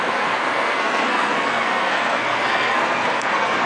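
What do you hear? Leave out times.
Steady city road traffic, with four cars swishing past one after another.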